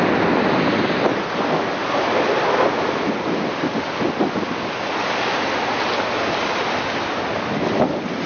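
Wind buffeting the microphone on the open flybridge of a motor yacht running at speed, in uneven gusts over a steady rush of water.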